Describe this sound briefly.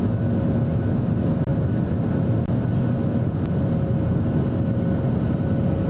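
Steady cabin noise of a Boeing 737-800 in flight, heard inside the cabin over the wing: the CFM56 jet engines' drone with a few steady hums inside the rushing air noise.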